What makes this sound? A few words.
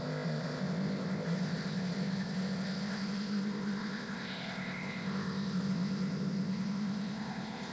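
truck engine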